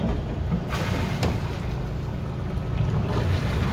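Bottom blowdown valve of a low-pressure steam boiler open, with water and sediment rushing out through the drain pipe in a steady hiss that grows fuller about a second in. The blowdown is flushing sediment out of the bottom of the boiler.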